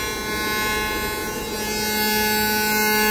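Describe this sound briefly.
Electric arc welder welding a repair on a motorcycle frame.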